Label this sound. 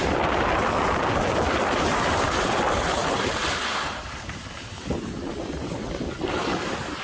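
wind and skis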